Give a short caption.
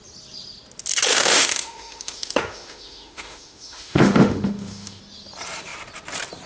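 Cardboard and tape being worked by hand into a simple ramp.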